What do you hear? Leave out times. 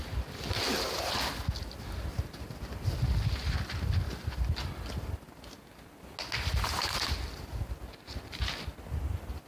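Dead branches being broken loose by hand and dragged through brush and snow: scattered bouts of cracking and rustling with low thumps and steps in snow, faint and at some distance.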